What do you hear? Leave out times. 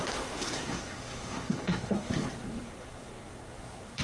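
Handling noises.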